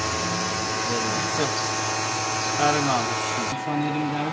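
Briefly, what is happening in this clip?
Toyota Prius C's electric radiator cooling fan running with its repaired motor, a steady hum with a whine of several even tones. It is working again, set going by the air conditioner being switched on.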